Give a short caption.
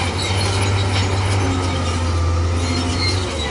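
Heavy earthmoving machinery at work.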